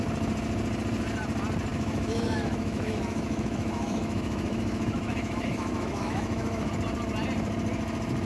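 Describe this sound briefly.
The engine of a small wooden boat running steadily under way, loud and at an even pitch throughout.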